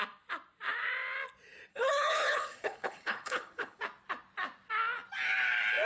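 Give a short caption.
Stifled giggling.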